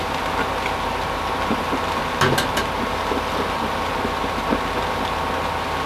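Steady low room hum with a few faint held tones. About two and a half seconds in, a single knock on the tabletop is followed by two small clicks, as a glass is set down.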